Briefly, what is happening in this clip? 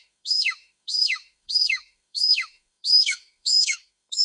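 Golden eagle calling: a long series of about twenty high, thin whistled calls, each sliding steeply down in pitch.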